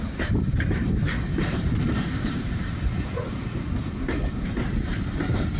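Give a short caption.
LMS Black 5 two-cylinder 4-6-0 steam locomotive pulling away.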